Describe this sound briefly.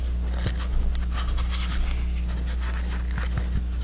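Close handling noise: scattered scrapes, rustles and light clicks as the hand-held mirror system is moved about, over a steady low electrical hum.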